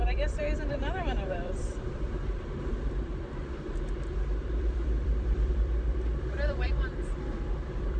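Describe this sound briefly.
Steady low rumble of a car's road and engine noise, heard from inside the cabin while driving.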